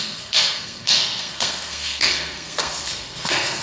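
Footsteps climbing hard stone stairs, about two steps a second, each step a sharp knock that echoes in a bare stairwell.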